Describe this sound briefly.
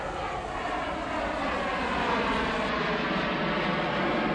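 Jet airliner taking off.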